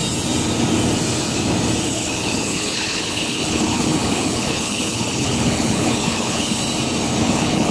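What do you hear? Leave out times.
Tube ice machine with a 15 HP Bitzer piston compressor running steadily, a mechanical hum with a constant hiss.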